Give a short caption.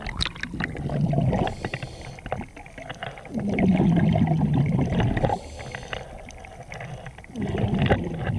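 Scuba diver breathing underwater through a regulator.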